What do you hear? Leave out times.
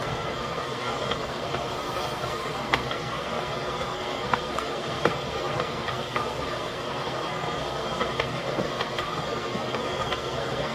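Electric kettle heating water, a steady even noise, with the food in the pot cooking. A few sharp knocks.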